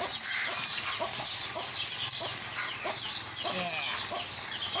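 Chickens clucking with many short, high chirps scattered throughout.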